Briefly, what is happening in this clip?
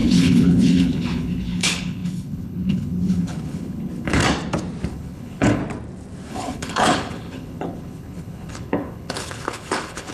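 Metal kitchen utensils clinking and clanking against metal cookware.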